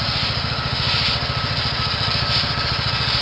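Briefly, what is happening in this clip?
Small gasoline engine of a pressure washer running steadily.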